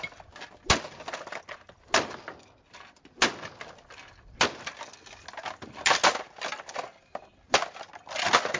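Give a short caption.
Plastic box fan being smashed with a metal bar.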